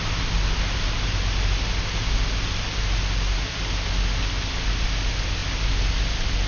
Ankaran, Slovenia - border area
winds through poplar tree, cars and motorbikes traffic, no stopping, no brakes, no driving off, just abandoned houses with already visible decay ... everything seemingly fluid nowadays